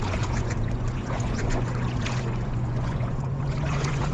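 Legs wading through shallow river water, with irregular sloshing splashes at each step. Under it, a steady low engine hum that rises slightly in pitch.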